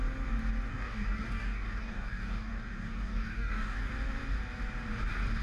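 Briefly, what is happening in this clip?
Arctic Cat M8000 snowmobile's 800 two-stroke twin engine, heard from the rider's helmet, revving up and down as it ploughs through deep snow.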